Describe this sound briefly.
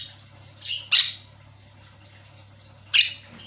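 Javan myna (jalak kebo) calling in bursts of harsh squawks and chatter.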